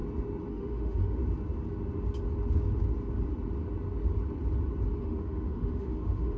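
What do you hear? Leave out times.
Boeing 737 MAX 8 engine and airflow noise heard inside the passenger cabin: a loud, steady, deep rumble with a constant low hum over it.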